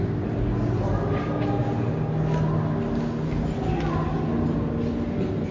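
Background ambience of a large underground stone cistern hall: a distant murmur of voices with steady, sustained low tones held for a few seconds at a time.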